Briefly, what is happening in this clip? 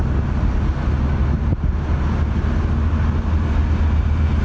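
A car driving along a road, heard from inside the cabin: steady engine and road noise.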